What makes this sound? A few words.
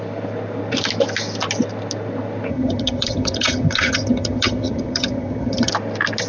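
clicks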